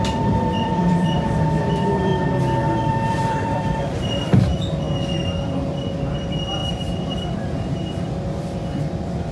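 Kawasaki C151 metro train running on the track, heard from inside the car: steady wheel and motor noise with held whining tones and a faint wheel squeal. A single sharp knock comes about four seconds in, as one of the tones drops out.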